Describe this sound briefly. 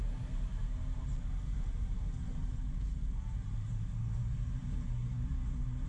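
Truck engine running steadily under way, heard from the cab, with its hum wavering slightly in pitch over a constant rush of road noise.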